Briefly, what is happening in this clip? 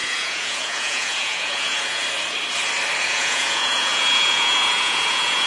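L'ange Max Volume hot air brush running steadily: a rush of blown air with a thin, steady high whine, swelling and dipping a few times as the brush moves through the hair.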